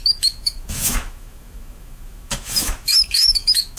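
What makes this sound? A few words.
mouse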